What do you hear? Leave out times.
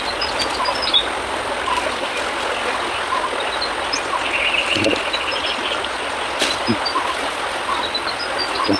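Steady rush of running water from a stream.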